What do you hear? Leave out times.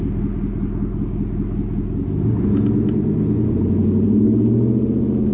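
Ram 1500's 5.7 Hemi V8 through a Borla S-Type cat-back exhaust. It runs at a steady note.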